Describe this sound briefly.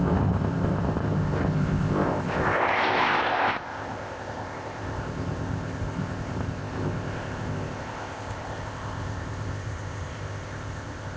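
Motorcycle engine running steadily while riding, with wind buffeting the microphone.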